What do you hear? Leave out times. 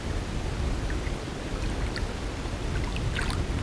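Water lapping and trickling against a boat, over a steady low wind rumble.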